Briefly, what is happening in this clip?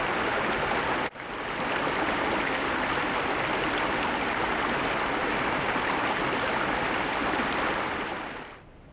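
Mountain stream running over rocks at a ford.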